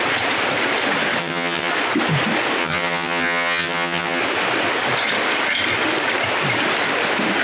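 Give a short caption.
River water running steadily over a shallow gravel bed, with scattered small gurgles and splashes.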